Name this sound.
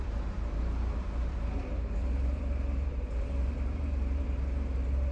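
workshop noise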